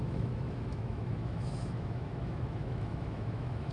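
Steady low road and engine noise inside a car's cabin at highway speed, with a brief high hiss about one and a half seconds in.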